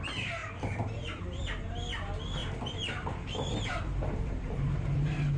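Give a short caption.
Chickens clucking and squawking in a chicken shop, many short calls one after another, with voices and frequent short knocks alongside.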